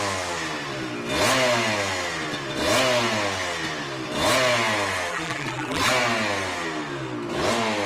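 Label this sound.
motorcycle engine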